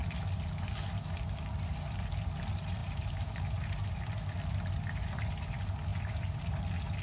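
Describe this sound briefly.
Marinated fish-head pieces frying in oil in a pan: a steady sizzle with scattered small crackles, over a low steady hum.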